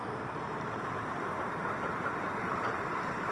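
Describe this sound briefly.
Steady noise of distant heavy construction machinery working.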